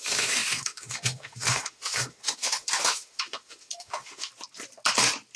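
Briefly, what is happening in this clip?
Yellow padded bubble mailer being crinkled and pulled open by hand: a run of irregular crackles and rustles.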